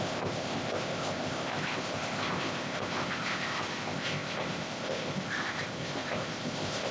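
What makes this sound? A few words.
freight train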